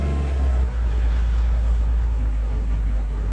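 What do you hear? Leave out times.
Small boat's outboard motor running steadily.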